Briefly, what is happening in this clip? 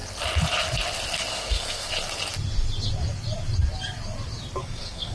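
Potato and drumstick leaves sizzling in a clay pot as spices are spooned in, the hiss coming in two stretches.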